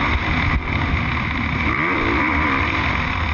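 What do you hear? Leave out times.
Motocross bike engine at race pace, revving up and dropping off again and again through the corners and jumps, heard from an on-board camera on the bike.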